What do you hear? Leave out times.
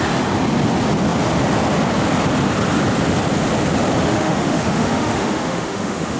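Ocean surf breaking and washing up a sandy beach.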